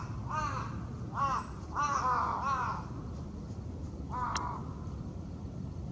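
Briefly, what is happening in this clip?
Black woodpecker calling.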